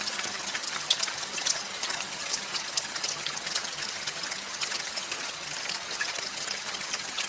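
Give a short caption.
Calm, steady rain: an even hiss with many small, sharp drop ticks scattered through it.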